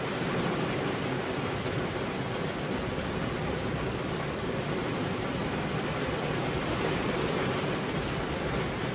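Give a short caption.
Steady rain falling on a window, an even hiss with no single drops standing out.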